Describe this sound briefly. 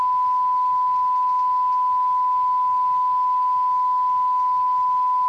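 A steady beep-like tone of one unchanging pitch from the VHS tape's audio, played through the TV while the screen shows a blank picture.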